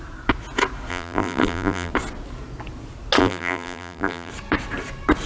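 Chalk writing on a chalkboard: irregular sharp taps and short scratches as letters are written.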